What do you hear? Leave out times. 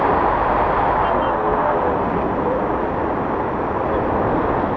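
Wind rushing over the microphone of an action camera held out on a pole in flight under a paraglider: a loud, steady rumbling noise with no tone to it.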